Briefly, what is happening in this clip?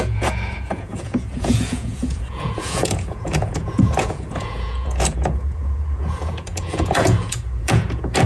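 Clicks and metallic clinks of a socket wrench on an extension bar tightening the bolts of a car's bonnet release catch.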